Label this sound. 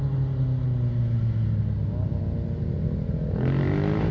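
motorcycle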